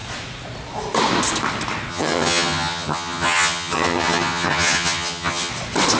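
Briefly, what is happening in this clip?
Tennis rally on an indoor hard court.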